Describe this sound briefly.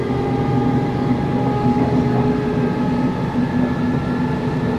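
Class 455 electric multiple unit running, heard from inside the carriage: a rumble under a whine of several tones that slowly rises in pitch as the train gathers speed.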